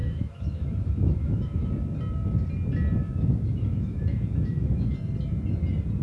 Feldberg, Bismarckdenkmal - cowbells
as I approached the place all i could notice were cow bells in dense fog. within the few minutes of recording the whole hill slope cleared of the fog and dozens of cows grazing were to be seen in the distance.